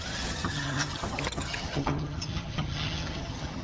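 A stationary pickup-truck shared taxi's engine rumbling at idle, with scattered knocks and thuds as passengers climb into its open back and shift on the bench seats.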